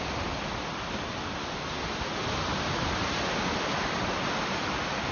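Sea surf breaking and washing onto a sandy beach: a steady rushing noise that swells a little midway.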